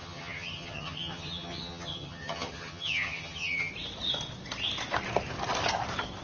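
Live string-tied mud crabs knocking and scraping against each other and a plastic basket as a hand rummages among them: scattered clicks and knocks. Short high chirping calls sound several times, mostly in the second half.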